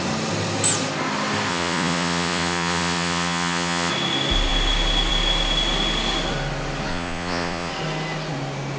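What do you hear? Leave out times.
Factory machinery running with a steady hum and hiss.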